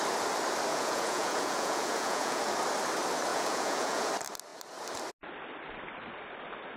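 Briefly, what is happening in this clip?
Fast mountain river rushing over rocks: a loud, steady rush of water.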